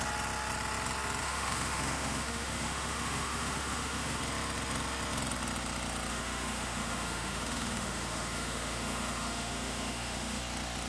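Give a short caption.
Small gasoline string-trimmer engine running steadily at speed, driving a car alternator as a 12 V battery-charging generator.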